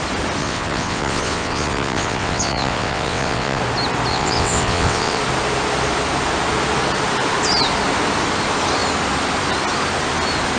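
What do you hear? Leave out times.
Steady outdoor rushing noise with scattered short, high, falling chirps over it and an uneven low rumble now and then.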